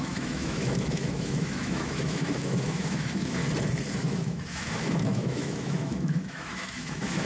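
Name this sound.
flower bulbs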